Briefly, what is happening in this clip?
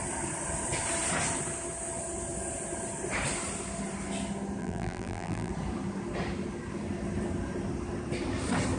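Thermoforming packaging machine running through its cycle.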